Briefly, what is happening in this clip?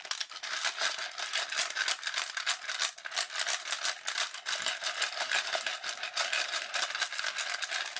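Loose brass .22LR cartridges clicking and rattling against each other and the clear plastic tray of a Butler Creek 10/22 magazine loader as it is handled, in irregular bursts.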